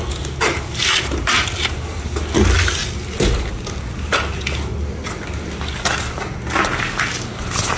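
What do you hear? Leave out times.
Footsteps and scuffs on a wooden and debris-strewn floor, heard as irregular knocks and clicks over a low rumble of phone-microphone handling noise.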